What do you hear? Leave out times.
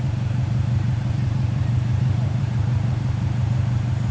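Car engine idling with a loud, low, steady exhaust note: the exhaust noise the car was pulled over for.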